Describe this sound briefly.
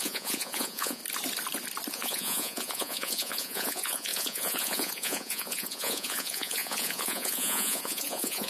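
Pigs eating wet slop from a trough: a dense, irregular run of wet slurping, smacking and splashing clicks.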